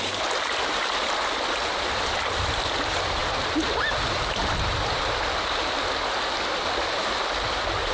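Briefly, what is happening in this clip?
Shallow river water running over rocks, a steady rushing.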